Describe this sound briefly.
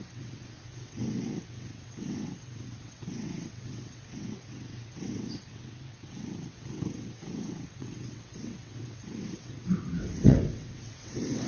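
Long-haired tabby cat purring faintly while being stroked.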